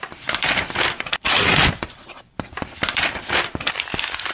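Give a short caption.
Pens scratching on paper and pages being handled as students write at their desks.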